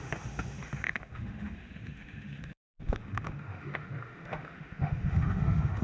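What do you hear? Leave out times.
Underwater ambience heard through a dive camera's housing. A scuba diver breathes through a regulator: three loud rumbling gushes of exhaled bubbles, each with a short hiss of breath through the regulator.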